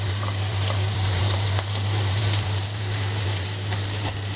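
Diced red onion sizzling in hot olive oil in a nonstick frying pan, a steady hiss, with a few light taps of a spatula stirring it.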